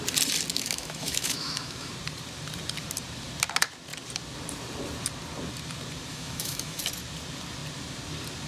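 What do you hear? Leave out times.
A steady low background hum.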